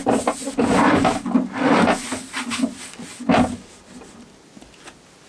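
A cloth rubbing over a wooden nesting box in a run of scrubbing strokes, with a louder knock about three and a half seconds in, after which it goes quiet.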